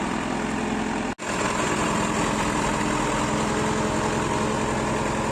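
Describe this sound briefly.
John Deere 2755 turbo tractor's diesel engine running steadily at low revs while pulling a row cultivator through soft soil.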